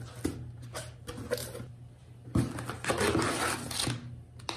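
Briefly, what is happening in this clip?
Scattered small knocks, scrapes and rustles of objects being handled, with a couple of longer rustling stretches, over a faint steady low hum.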